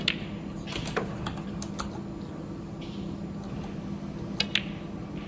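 Sparse sharp clicks of snooker balls, the cue tip striking the cue ball and balls knocking together, each with a brief ring, with a close pair of clicks about four and a half seconds in. A faint steady hum lies underneath.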